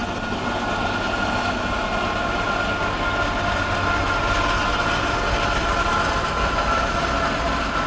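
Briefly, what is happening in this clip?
Norfolk Southern freight train rolling past with its diesel locomotives, heard from inside a parked car.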